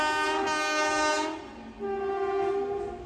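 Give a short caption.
Indian Railways express train, the Deccan Queen, sounding its locomotive horn in a string of about eight blasts, some in two tones, as it runs through the station without stopping.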